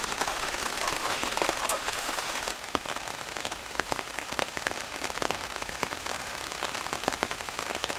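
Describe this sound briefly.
Steady rain falling with a constant patter of drops.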